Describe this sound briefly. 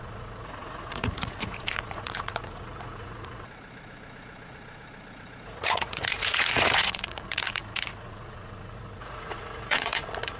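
A car tyre rolling over and crushing crunchy snacks and small plastic objects on asphalt: scattered sharp cracks and crunches.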